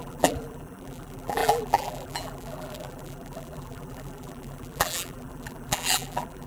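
A metal spoon clinking and scraping against a small stainless-steel bowl as vinaigrette is scraped out of it, a few separate clinks with quiet between, one with a short ring.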